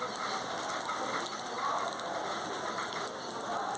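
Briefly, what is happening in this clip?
Steady rain falling on trees and roofing, a dense even hiss of drops with single drop hits standing out here and there.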